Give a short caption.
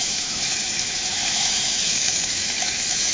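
Bacon frying in a pan.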